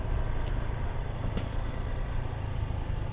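Steady low rumble of a Honda ADV scooter being ridden along a road: engine and road noise mixed with wind buffeting the rider-mounted microphone.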